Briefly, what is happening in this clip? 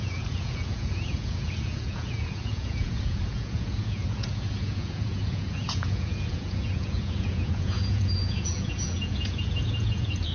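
Outdoor ambience by a pond: a steady low rumble with birds chirping now and then.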